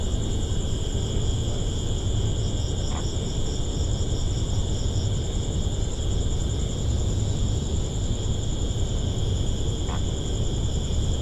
This recording was made at the courtyard of a friend's house in Cox's bazar. The house is located quite close to the sea. You hear it's constant roar at the background all the time. There was almost no wind in that evening. You hear the crickets and just one frog making calls.
কক্সবাজার জেলা, চট্টগ্রাম বিভাগ, বাংলাদেশ, June 2019